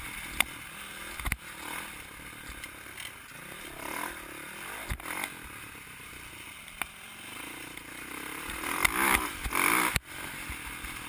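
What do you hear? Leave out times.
Dirt bike engine being ridden along a bumpy trail, revving up and dropping back again and again as the throttle is worked, with frequent rattles and knocks from the bike bouncing over the rough ground.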